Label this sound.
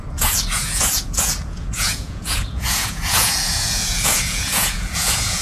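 spray can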